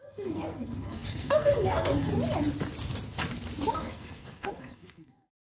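Small dog making short whines that rise and fall in pitch, mixed with a woman's speech; the sound cuts off abruptly about four and a half seconds in.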